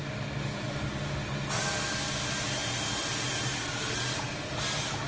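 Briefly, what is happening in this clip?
Repair-shop noise: a steady low hum.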